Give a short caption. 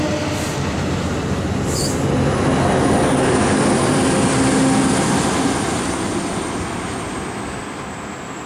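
NJ Transit push-pull commuter train of Bombardier MultiLevel bi-level coaches rumbling along the rails.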